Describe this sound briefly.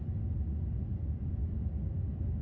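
Steady low rumble of engine and airflow noise inside a Boeing 777 airliner's cabin as it descends.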